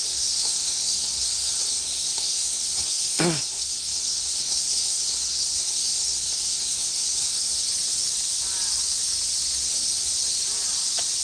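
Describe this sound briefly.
Steady, loud, sizzling chorus of cicadas in the trees.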